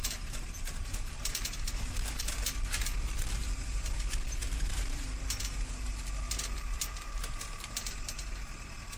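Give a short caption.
A bus driving on a rough road, heard from inside the cabin: a steady engine rumble with the body rattling and knocking and a whine that comes and goes.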